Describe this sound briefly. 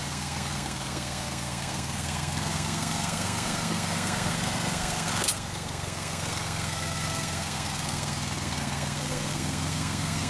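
Small diesel tractor engine of a Satoh Beaver running steadily under load while it tows a four-wheeler on a chain.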